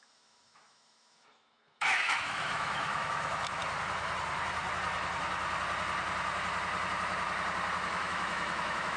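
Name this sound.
motorcycle engine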